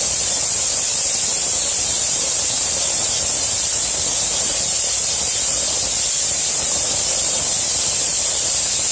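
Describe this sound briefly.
Drywall texture hopper gun spraying: compressed air hissing steadily and loudly through the nozzle as texture mud is blown onto the wall, with one brief break late on.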